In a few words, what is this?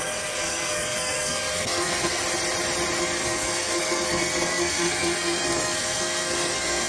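angle grinder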